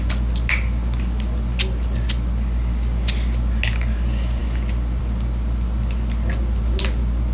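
Irregular sharp clicks and taps, a few of them louder, from handling a small plastic skincare bottle, over a steady low hum.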